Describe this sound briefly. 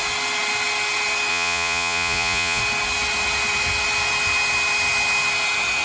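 Handheld electric hairdryer running steadily: a rush of air with a steady high motor whine.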